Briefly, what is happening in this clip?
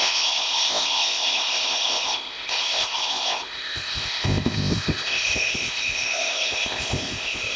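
Angle grinder grinding steel at the welded bolt barrel on a metal gate.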